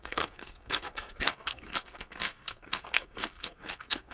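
Close-miked chewing of a mouthful of marinated shrimp and rice: a steady run of wet crunching clicks, about four a second.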